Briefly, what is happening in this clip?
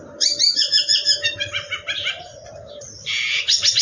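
A caged lark singing: loud, high phrases of rapidly repeated notes and trills, about four phrases separated by brief pauses, the later ones fast pulsing runs.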